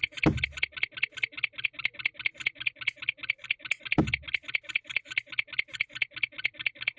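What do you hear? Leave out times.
Fast, even pulsing chirps of night insects, with runs of dull low thumps and scuffs from a barn owl shifting its feet on the wood-shaving floor of the nest box.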